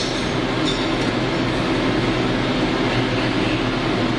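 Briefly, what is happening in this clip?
Steady mechanical hum of a CNC machining centre standing with its spindle stopped, its pumps and fans running.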